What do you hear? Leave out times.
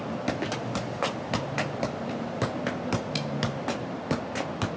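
A soccer ball being juggled, kicked up again and again with the foot.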